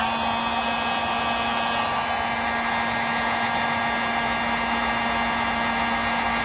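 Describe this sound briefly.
Electric heat gun's fan motor spinning up and running steadily with a whirring hum, shrinking heat-shrink tubing over a coax connector.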